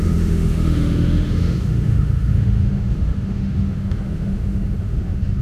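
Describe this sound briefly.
Motor vehicle noise.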